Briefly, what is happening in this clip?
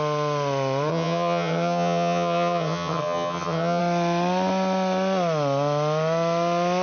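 Vintage mid-size two-stroke chainsaw bucking a log.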